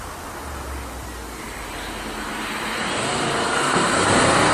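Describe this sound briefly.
Audi A6 Avant's 4.2-litre V8 on its stock exhaust, approaching and driving past.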